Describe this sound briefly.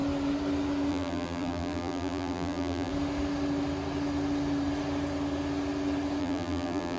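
Liebherr 746 crawler dozer running under load as it pushes soil: a steady machine drone with a strong whine held at one pitch.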